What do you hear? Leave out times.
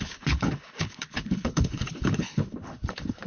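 Plastic plumbing pipe being dragged through holes drilled in timber ceiling joists: a dense, irregular run of knocks, scrapes and rubbing.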